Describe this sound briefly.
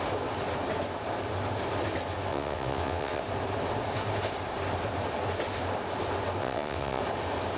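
Passenger train running steadily along the track: a constant rolling rumble with frequent clicks of the wheels passing over rail joints.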